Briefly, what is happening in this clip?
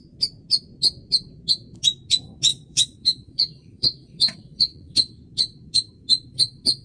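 Bayeman bird giving its 'ngepik' call.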